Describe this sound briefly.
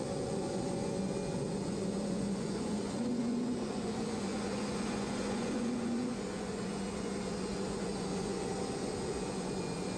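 Boeing 717's rear-mounted Rolls-Royce BR715 turbofan heard from the cabin while taxiing at low power. It makes a steady, loud rush of engine noise with a low drone that shifts slightly in pitch now and then.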